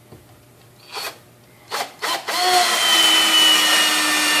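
Kimo 20V cordless drill in low gear (speed setting 1) driving a 3-inch deck screw into a 4x4: a few light clicks first, then from about two and a half seconds in the motor runs steadily with a whine as the screw goes into the wood.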